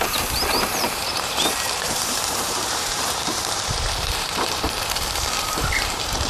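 A steady hiss with many scattered small crackles and clicks: an outdoor barbecue grill, with a kitchen knife scoring chicken wings in a crosshatch cut.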